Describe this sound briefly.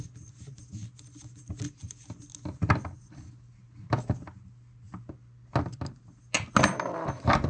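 Small clicks and taps of a hex driver turning a screw into a carbon-fibre drone frame as it is handled, over a steady low hum.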